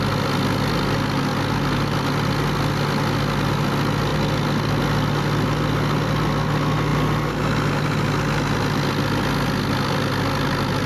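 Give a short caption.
Fiat 640 tractor's diesel engine running steadily under load, driving a wheat thresher, mixed with the steady whirring rush of the thresher at work.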